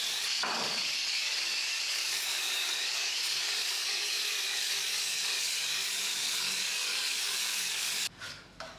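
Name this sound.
angle grinder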